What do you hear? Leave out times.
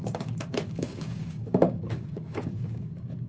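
Clear plastic shrink-wrap being torn off a trading-card box and crumpled in the hands, crinkling and crackling, with three sharper knocks as the box is handled.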